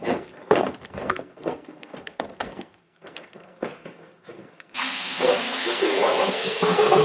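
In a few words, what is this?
faucet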